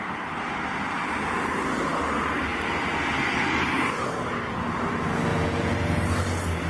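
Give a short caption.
Heavy diesel trucks and cars passing on a highway: a continuous road and tyre noise that swells and fades as vehicles go by.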